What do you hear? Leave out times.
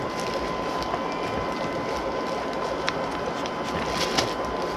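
Steady machine hum with a thin, even whine running throughout.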